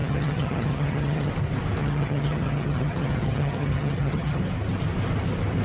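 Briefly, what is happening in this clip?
Flat-belt-driven 1925 American 18-inch lathe running, its gears, belts and carriage making a loud, steady mechanical clatter.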